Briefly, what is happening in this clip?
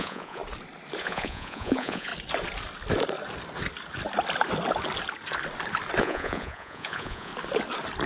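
Double-bladed kayak paddle strokes.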